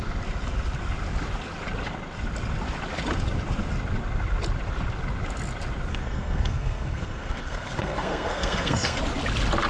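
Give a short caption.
Wind buffeting the microphone and sea washing around a small boat.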